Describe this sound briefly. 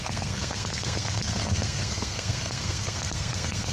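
Heavy rain falling steadily, with many sharp drop impacts spattering on nearby surfaces.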